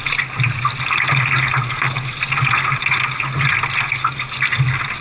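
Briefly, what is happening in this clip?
Water splashing and lapping against the hull of a Zegul Baidarka sea kayak under way through choppy water.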